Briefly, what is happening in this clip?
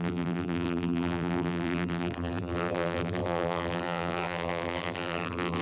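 Several motocross bikes racing on a dirt track, their engines revving up and down continuously as they ride past.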